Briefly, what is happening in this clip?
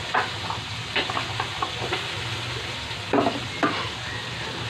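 Tomato-and-chili sauce with green beans sizzling in a stainless steel wok, with scattered sharp clinks and taps.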